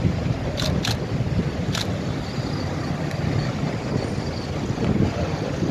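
Street ambience: a steady low rumble of traffic and wind on the microphone, with three short sharp clicks in the first two seconds.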